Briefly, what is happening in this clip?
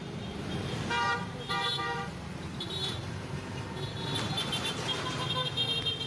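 Car horns in a motorcade honking again and again, short toots and longer blasts from several vehicles, over a steady rumble of engines and road noise.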